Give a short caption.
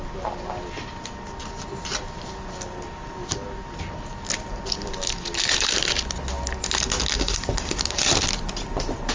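A trading card pack's wrapper being torn open by hand.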